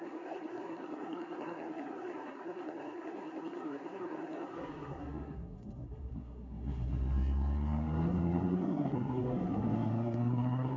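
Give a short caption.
2016 Ford Mustang Shelby GT350's 5.2-litre flat-plane-crank V8 idling steadily through its exhaust.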